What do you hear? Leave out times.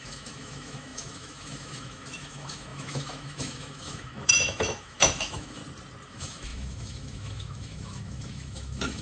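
Hand-washing glassware at a kitchen sink: tap water running and splashing, with glasses and cups knocking and clinking against each other and the sink.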